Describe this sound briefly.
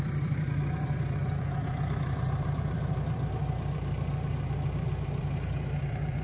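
JCB 220LC tracked excavator's diesel engine idling steadily.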